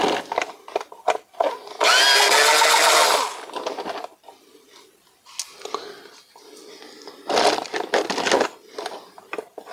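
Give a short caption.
Cordless electric screwdriver backing screws out of the plastic body shell of a toy RC monster truck.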